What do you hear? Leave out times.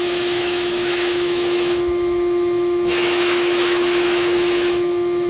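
Electric angle grinder with a sanding disc running at a steady pitch, with three loud hissing passes as the disc grinds weld spatter off a steel engine mount.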